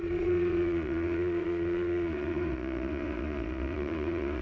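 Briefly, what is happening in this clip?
Motorcycle engine running at high, fairly steady revs on the move.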